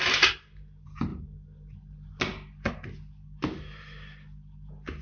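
A tarot deck being shuffled by hand, a rattling rustle of cards lasting about a second, followed by several separate sharp taps and one short slide as the cards are handled and set down on a wooden tabletop.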